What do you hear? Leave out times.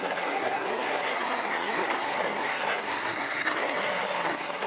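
Class 390 Pendolino electric train approaching and passing at speed, a swelling rush of wheel and motor noise with a faint steady whine.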